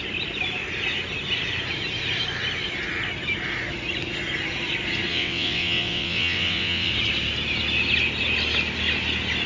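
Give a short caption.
Many small birds chirping in a dense, continuous chorus.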